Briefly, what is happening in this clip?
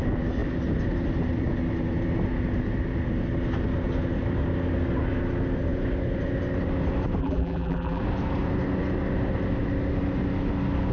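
4x4 vehicle driving steadily: a constant engine and drivetrain drone with humming tones that drift slowly up and down in pitch, over heavy rumble.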